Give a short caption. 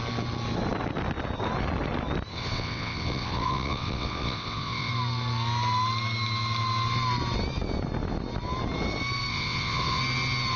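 Carboncore hexacopter's six electric motors and propellers whining as heard from its onboard GoPro camera. The pitch wavers up and down as the aircraft manoeuvres. Rushing wind noise on the microphone comes and goes over the whine.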